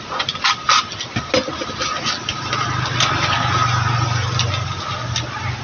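Cardboard wrapping and packing tape being picked at and torn open by hand, with a few sharp cracks in the first couple of seconds. A low hum swells and fades through the middle.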